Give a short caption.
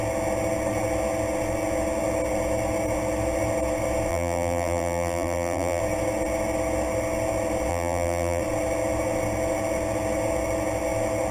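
Single Pratt & Whitney PT6A turboprop engine and propeller of a Cessna Grand Caravan at low taxi power, heard from inside the cockpit: a steady drone and whine with several held tones.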